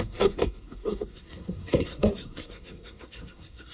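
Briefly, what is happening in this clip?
Guinea pig chewing beetroot.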